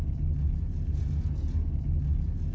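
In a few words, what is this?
rumble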